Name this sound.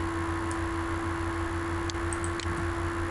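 mouse click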